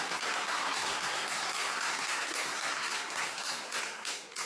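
A theatre audience applauding, many hands clapping at once; the clapping thins out and dies away near the end.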